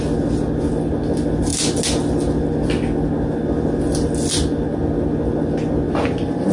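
Watercress stems being snapped and pinched off by hand: a few short, crisp snaps, two close together about one and a half seconds in and another about four and a half seconds in, with fainter ones between, over a low steady hum.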